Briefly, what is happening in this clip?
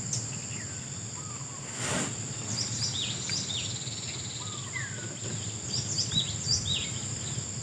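Small birds chirping in short, repeated, downward-sliding calls over a steady high-pitched insect drone, with a few faint clicks.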